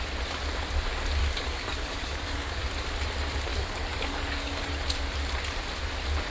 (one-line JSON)
{"title": "富陽自然生態公園, Taipei City - Rain", "date": "2015-07-04 18:10:00", "description": "in the Park, Rain, In abandoned military tunnel, Thunder", "latitude": "25.02", "longitude": "121.56", "altitude": "24", "timezone": "Asia/Taipei"}